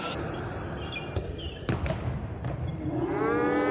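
A ball knocking on a hard indoor court floor a few times among short sneaker squeaks, then near the end a person's long shout rising in pitch.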